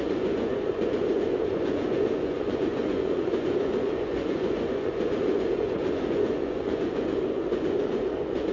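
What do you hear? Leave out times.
LMS steam locomotive running along the line, heard from the footplate.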